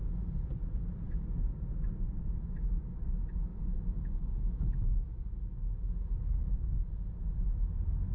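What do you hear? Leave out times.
Steady low road and tyre rumble inside the cabin of a Tesla Model 3 electric car on the move.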